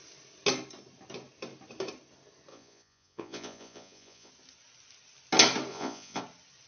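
Steel lid clanking on a steel kadhai: a sharp clank as it is set on about a second in, a few lighter knocks, then a louder clank past halfway as it is lifted off.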